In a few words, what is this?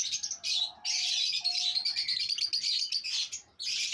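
birds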